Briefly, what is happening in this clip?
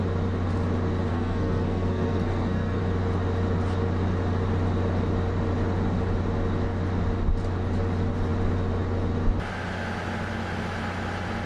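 Steady rumble and hum of a train, with a few fixed tones over a noise bed.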